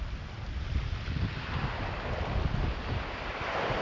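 Surf washing over shoreline rocks, with wind buffeting the microphone in a steady low rumble; the hiss of the water swells up about halfway through.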